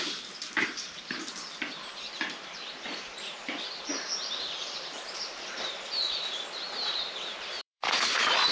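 Songbirds chirping and twittering in scrub woodland, with a few soft knocks in the first half. After a brief break near the end the birdsong is louder.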